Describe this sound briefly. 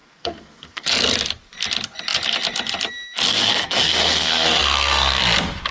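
Cordless drill driving a screw eye into a log post: a few short bursts of the motor.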